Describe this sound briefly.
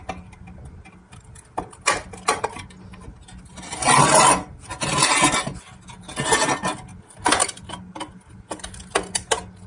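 Hand disassembly of a rusty pressed-steel toy truck cab: a screwdriver prying and scraping at the metal.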